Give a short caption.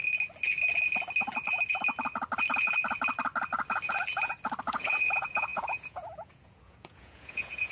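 White-breasted waterhens calling.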